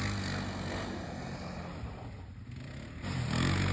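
ATV engine running on the throttle. It eases off a little past halfway, then revs back up with a rising pitch near the end.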